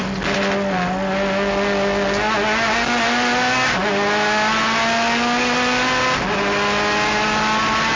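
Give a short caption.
Mitsubishi Lancer race car's engine at hard throttle, heard from inside the cabin.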